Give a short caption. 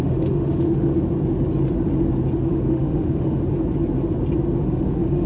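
Steady cabin drone inside a Boeing 737-8 MAX in flight: the CFM LEAP-1B engines and airflow make an even, low rumble that does not change, with a few faint clicks.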